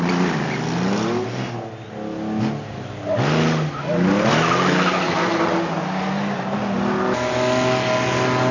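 Car engines at full throttle on a drag strip, their pitch falling, rising and falling again as the cars rev and pass, then holding steadier for a couple of seconds.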